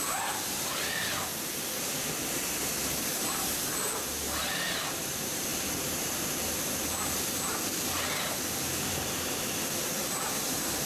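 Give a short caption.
Steady hiss of the vacuum suction system on a robotic pick-and-place gripper handling carbon-fibre textile, running the whole time. Faint voices rise over it now and then.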